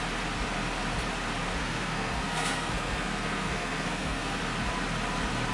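Idling car heard from inside the cabin: a steady low engine hum under an even hiss, with a brief swell of noise about two and a half seconds in.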